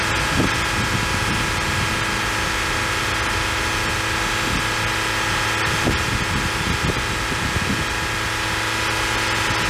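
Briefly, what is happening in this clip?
An engine idling steadily.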